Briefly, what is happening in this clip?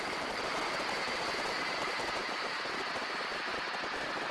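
Steady, loud rush of wind mixed with the drone of a biplane's engine in flight, heard from a camera on the wing.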